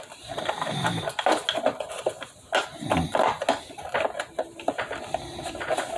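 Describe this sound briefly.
Hands handling a plastic toy RC bus while its battery is pushed into the battery compartment: irregular small plastic clicks, taps and rubbing.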